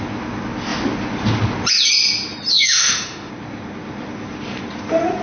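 A dog's rubber squeaky toy squeezed in a dog's jaws, giving one long, high-pitched squeak of about a second and a half, about one and a half seconds in.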